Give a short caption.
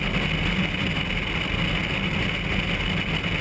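Single-engine piston light airplane in cruise flight: a steady drone of engine and propeller with air rushing past, heard from a camera mounted outside under the wing.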